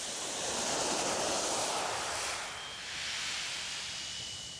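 Sea wave breaking and washing up a shingle beach, swelling about half a second in and then drawing back.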